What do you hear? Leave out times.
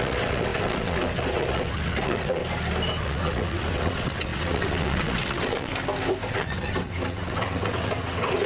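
Heavy diesel construction machine running steadily with a low engine drone.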